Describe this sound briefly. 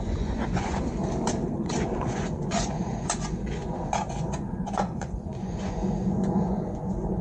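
Steel brick trowel scraping and spreading mortar and tapping clay bricks into the mortar bed, a scattered run of short scrapes and knocks.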